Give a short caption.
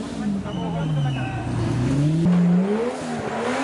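Off-road competition 4x4's engine revving up and dropping back in slow swells, its pitch rising and falling several times.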